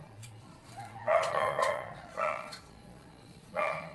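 A dog barking three times, each bark short, with pauses between.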